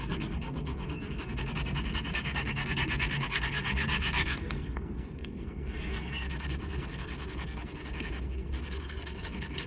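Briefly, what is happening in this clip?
Graphite pencil shading on paper: quick back-and-forth strokes scratching and rubbing steadily, with a few short pauses.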